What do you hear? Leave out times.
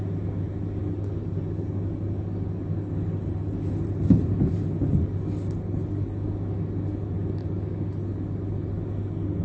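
Steady low motor hum throughout, with a few soft knocks and clicks as hands knead roti dough in a bowl.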